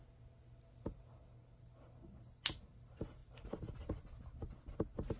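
Hands handling a metal pacifier clip and a soft cloth: a few faint clicks, one sharp click about halfway, then soft rustling and quick small clicks of the clip near the end.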